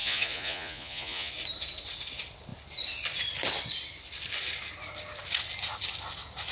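Dry brush and dead leaves rustling, with scattered small cracks of twigs and one sharp twig snap a little under three and a half seconds in.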